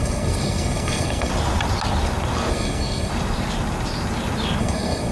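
Low, steady background hum with a few small clicks about one to one and a half seconds in, the last one the sharpest.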